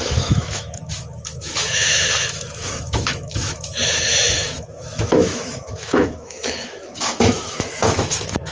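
Hands working among tools and parts on a workbench: rustling and scraping at first, then from about halfway on several sharp knocks of hard objects being set down or tapped together. The first knock is the loudest.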